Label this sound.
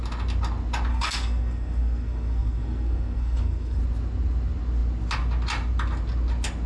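bolt and nut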